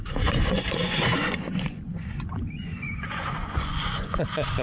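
Water lapping and sloshing against a small fishing skiff's hull, then a run of sharp knocks on the deck, the loudest just before the end.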